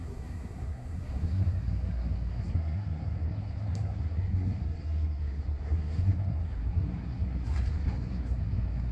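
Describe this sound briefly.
Volvo B8RLE bus's six-cylinder diesel engine and automatic transmission heard from inside the cabin.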